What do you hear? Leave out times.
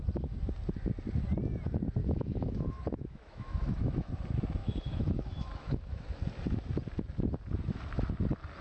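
Wind buffeting the microphone in uneven gusts, with a few faint short chirps over it.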